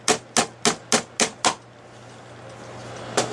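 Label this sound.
tapping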